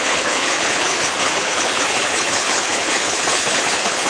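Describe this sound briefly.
Freight cars of a mixed freight train rolling past close by, non-stop. The steel wheels clatter steadily over the rail joints.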